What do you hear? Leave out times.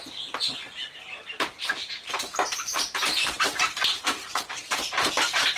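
Border collie puppy splashing about in shallow water in a plastic storage tub, with a run of quick, irregular splashes and patters.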